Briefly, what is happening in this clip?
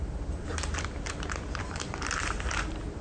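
Clear plastic polybag crinkling and crackling as it is handled.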